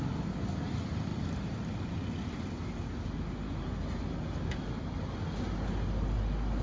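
Steady low rumble of street traffic, growing a little louder about five and a half seconds in.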